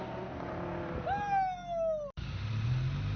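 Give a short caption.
Audi R8's V10 engine accelerating hard, its pitch climbing through each gear and dropping back at every upshift, in two runs broken by a cut.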